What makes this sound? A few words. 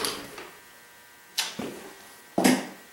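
thickness planer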